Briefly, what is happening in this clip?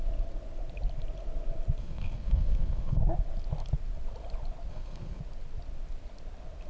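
Muffled water noise picked up by a camera in an underwater housing near the surface: an irregular low rumbling and sloshing that swells and fades, with scattered small knocks and clicks.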